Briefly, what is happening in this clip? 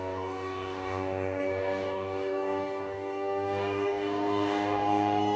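Engine and propeller of a half-scale radio-controlled Fokker D.VI biplane in flight, a steady drone.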